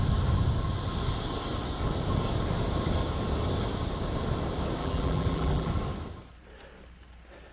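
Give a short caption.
Wind rushing over a moving bicycle-mounted camera's microphone while riding: a heavy, gusty low rumble.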